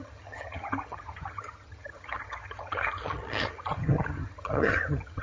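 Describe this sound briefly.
Muddy water sloshing and splashing, with the rustle of a plastic-sheet net being dragged through a shallow pool.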